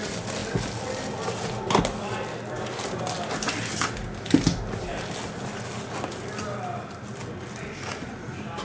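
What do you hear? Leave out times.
Clear plastic wrapping on a box of baseball cards crinkling and tearing as it is handled and pulled off, with irregular crackles and a few louder rustles.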